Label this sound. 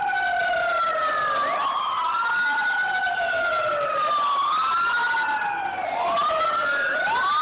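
siren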